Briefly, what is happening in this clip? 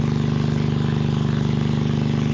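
A small engine running loud and steady at a constant speed, with no change in pitch.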